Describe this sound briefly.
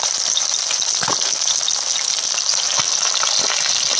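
Small parrot fish pieces shallow-frying in hot oil in a heavy black pan: a steady sizzle with scattered small pops and crackles.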